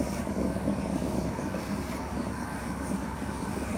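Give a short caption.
Electric animal clippers running steadily with a buzzing hum while shearing the wool of a German angora rabbit.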